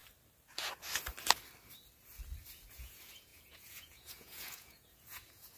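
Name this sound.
rustling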